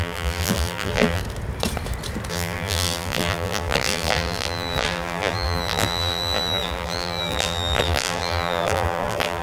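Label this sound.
campfire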